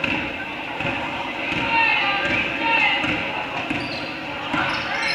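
Basketball dribbled on a hardwood gym floor, faint bounces under distant voices and calls in the gym.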